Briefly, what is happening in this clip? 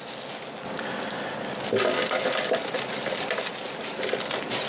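Damp beetle-rearing soil being handled with plastic-gloved hands and tipped out of a clear plastic case into a tray.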